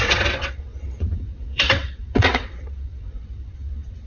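Handling of a plastic supplement bottle: a short rattle of pills at the start, then two sharp clicks from its cap near the middle, about half a second apart.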